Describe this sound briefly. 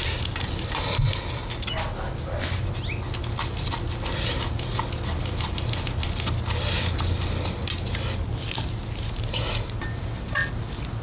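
Screwdriver working small slotted steel screws into an airbrush compressor's aluminium head cover: light metallic clicks and scrapes.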